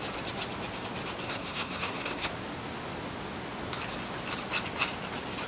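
Fingernails being filed: quick, faint, scratchy strokes, several a second, in a run of nearly three seconds, then a pause, then another run near the end.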